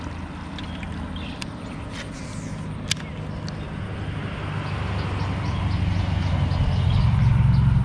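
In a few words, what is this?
vehicle engine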